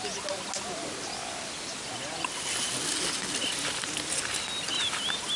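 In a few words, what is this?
bird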